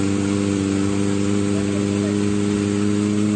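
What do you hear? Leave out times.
Kawasaki ZX-25R's 250 cc inline-four running through a custom slip-on header and Akrapovic carbon silencer.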